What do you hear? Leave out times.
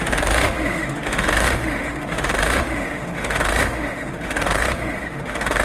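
Case four-wheel-drive tractor's diesel engine running with the hood up.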